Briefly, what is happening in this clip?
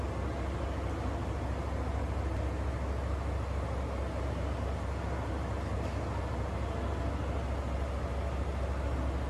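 Center-cab diesel locomotive idling at a standstill: a steady, loud, low engine drone that holds without change.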